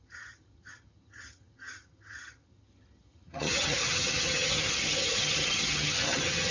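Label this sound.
safety razor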